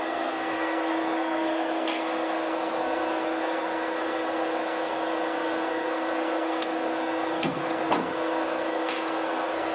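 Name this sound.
turret lathe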